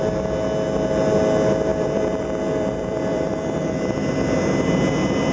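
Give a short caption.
Jet airliner's engines at takeoff power, heard inside the passenger cabin: a steady roar with a few steady whining tones as the plane finishes its takeoff roll, lifts off and climbs.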